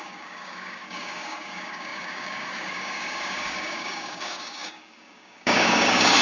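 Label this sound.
lathe gouge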